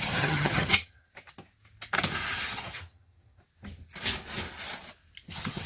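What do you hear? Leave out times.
Box cutter slitting the packing tape along the seams of a cardboard shipping box.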